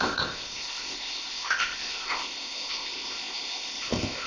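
Kitchen utensils knocking on an aluminium cooking pot while spices are added and mixed: two sharp clicks just after the start, a few softer clicks around two seconds in, and a low knock near the end as the pot is gripped and a wooden spoon starts stirring. A faint steady hiss runs underneath.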